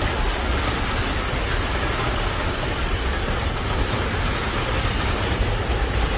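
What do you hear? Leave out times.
Freight train passing, a loud steady rumble of wheels on the rails.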